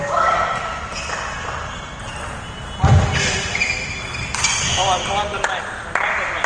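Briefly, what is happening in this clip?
Table tennis ball knocks off bats and table, a scattered handful of sharp clicks, against a background of people talking in a sports hall.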